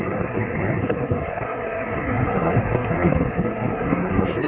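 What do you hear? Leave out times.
A Yaesu FT-897 transceiver's speaker hissing with receiver noise as it is tuned across an empty 2-metre band in upper sideband.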